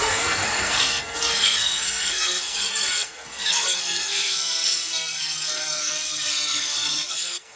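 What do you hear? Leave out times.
Handheld electric saw (maquita) running as it cuts lengthwise along a 100 mm PVC pipe, its pitch wavering under load.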